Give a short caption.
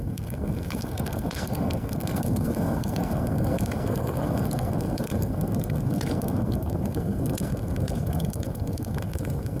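Wood campfire crackling, with frequent sharp snaps and a few louder pops over a steady low rumble.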